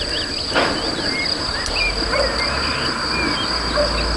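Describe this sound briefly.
Rural outdoor ambience: many small birds chirping and calling over a steady, high, pulsing insect trill.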